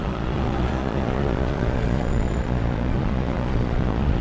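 Steady road traffic noise of a city street, with continuous low engine and tyre noise and no single event standing out.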